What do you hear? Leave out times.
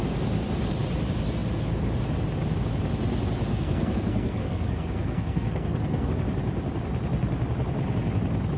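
Helicopter hovering.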